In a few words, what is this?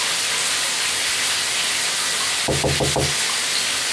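door knock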